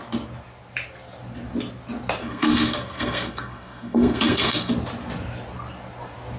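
A knife clinking and scraping on a plate as Korean melon is cut up, with a few sharp clatters about one, two and a half, and four seconds in.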